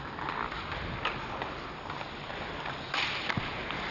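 Ice hockey play at close range: skates scraping the ice, with sticks and puck clacking in short sharp knocks. A brief hissing scrape comes about three seconds in, and the loudest knock follows half a second later.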